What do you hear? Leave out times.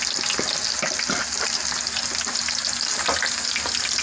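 Breaded shrimp deep-frying in hot oil in a skillet: a steady sizzle dotted with crackles and pops.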